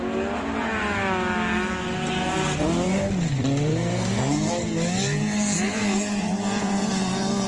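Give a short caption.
Several small-engined autocross cars (1400 cc class) racing on a dirt track, their engines revving at full throttle, with pitch rising and falling through gear changes and corners.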